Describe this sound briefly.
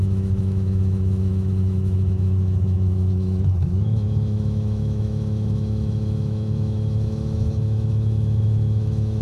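Triumph Street Triple 765R's three-cylinder engine through an SC Project SC1-R titanium exhaust, heard from onboard with no wind noise.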